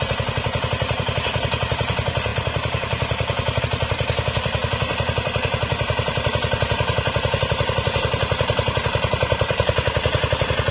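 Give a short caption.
Kamco DI120 power tiller's single-cylinder diesel engine running steadily with a rapid, even firing beat while its rotary tines churn hard soil.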